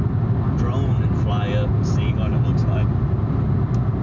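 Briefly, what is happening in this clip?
Steady road and engine noise of a Chevrolet Spark cruising at highway speed, heard inside the cabin as a continuous low rumble, with voices now and then.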